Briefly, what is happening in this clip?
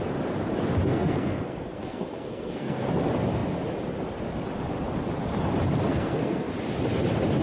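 Ocean surf.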